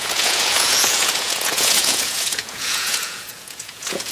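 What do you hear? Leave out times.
Foil (mylar) heart balloon crushed and crumpled by hand.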